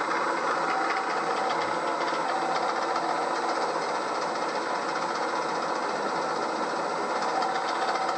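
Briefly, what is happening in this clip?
1938 Bridgeport M-head milling machine running steadily while its drill cuts a hole into a metal cylinder block.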